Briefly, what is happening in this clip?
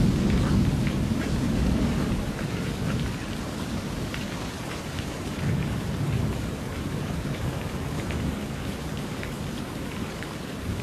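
Steady rain drumming on a corrugated metal roof, with rolling thunder underneath.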